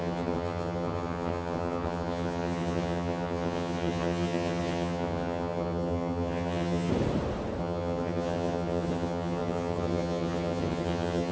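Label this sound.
ocean waves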